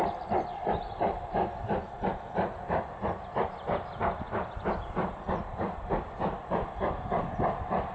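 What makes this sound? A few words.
steam locomotive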